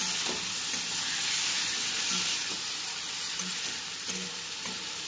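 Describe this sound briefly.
Gobindobhog rice and diced potato frying with ground spices and a splash of water in a metal wok, sizzling steadily as a metal spatula stirs and scrapes the pan.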